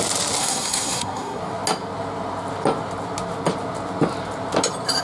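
Fried rice sizzling in a frying pan for about the first second, stopping abruptly. Then a wooden spatula knocks against a plate in a handful of sharp clinks, several close together near the end, as the fried rice is dished up.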